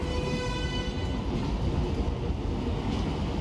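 Sri Lanka Railways passenger train pulling out of a station, heard from an open coach window: a loud, steady low rumble of the wheels on the track. Shortly after the start a brief pitched tone with several overtones sounds and fades out by about one and a half seconds in.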